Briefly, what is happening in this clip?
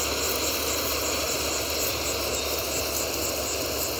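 Combine harvester running steadily while cutting a standing crop, a continuous engine and machinery drone.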